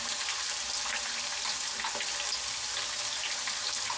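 Sliced onions, garlic and dried red chillies frying in hot oil in a pan for a tadka: a steady sizzle with scattered small pops and crackles.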